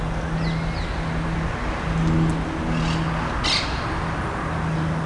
Soundscapes > Urban
20251203 busstop cars people birds annoying stressful
cars, people, stop, bus, annoying, birds, stressful